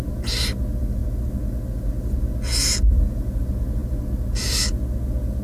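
Barn owl nestlings' raspy begging hisses: three short hisses about two seconds apart, over a steady low hum. A low thump about three seconds in.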